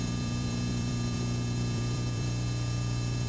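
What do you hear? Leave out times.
Steady low electrical hum with faint hiss, unchanging throughout; no sound from the scene itself.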